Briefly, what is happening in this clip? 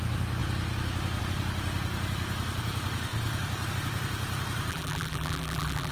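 2015 Yamaha YZF-R1's 998 cc crossplane inline-four, breathing through an aftermarket carbon-fibre muffler, starting up and catching right at the outset.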